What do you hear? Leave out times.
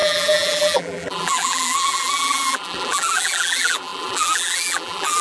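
Hand-held air tool working a steel patch strip, run in short bursts with a high whine.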